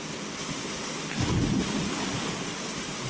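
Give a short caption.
Small waterfall pouring into a rock pool: a steady rush of falling water.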